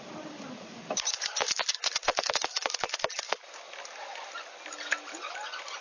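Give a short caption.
Cordless impact wrench running down the engine front-cover bolts.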